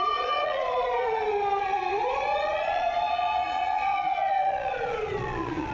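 Several emergency-vehicle sirens, from fire engines and ambulances, wailing at once: their slowly rising and falling tones overlap and cross. A low engine rumble comes in near the end.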